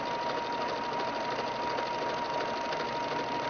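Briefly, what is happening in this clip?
Electric household sewing machine running steadily through an automatic buttonhole stitch with its buttonhole foot.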